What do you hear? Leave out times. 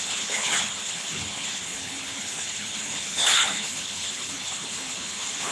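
Steady background hiss.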